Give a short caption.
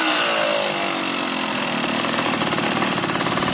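Yamaha YZ250 two-stroke dirt bike engine revving hard and repeatedly.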